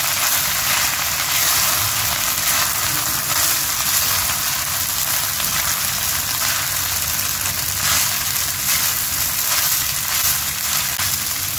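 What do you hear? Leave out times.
Food sizzling as it stir-fries in a pan, stirred and scraped with a spatula.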